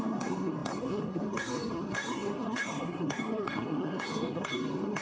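Blacksmith's diagonal-peen hammer striking on the anvil, spreading the blade of a railroad-spike leaf: a steady run of blows, about two to three a second, each one ringing.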